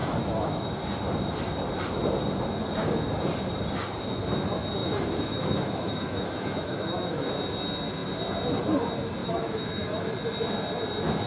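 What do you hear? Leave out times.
NZR Ja-class steam locomotive 1271 drifting slowly in with its train.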